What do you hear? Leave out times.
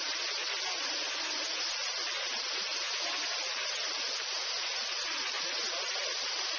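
Fountain water spraying from jets and splashing into the basin, a steady hiss.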